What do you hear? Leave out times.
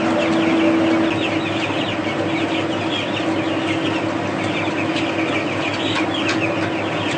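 A flock of young chicks peeping continuously, many short falling peeps overlapping, over a steady low hum.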